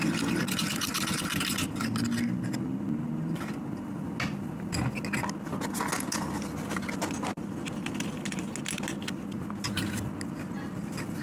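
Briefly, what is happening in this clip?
Tiny metal whisk beating a mixture in a miniature stainless-steel bowl.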